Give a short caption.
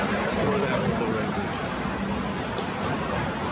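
Steady city street noise: a continuous hiss and rumble of traffic, with faint voices mixed in.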